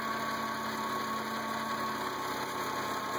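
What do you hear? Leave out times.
International Cub tractor's four-cylinder flathead engine running steadily at low speed in first gear, pulling a cultivator through the soil.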